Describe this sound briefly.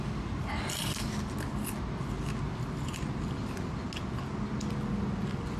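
A person chewing popcorn close to the phone's microphone: soft, irregular crunches.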